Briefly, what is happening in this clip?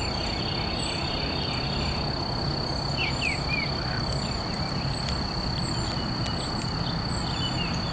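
Outdoor insect chorus: a steady high-pitched drone.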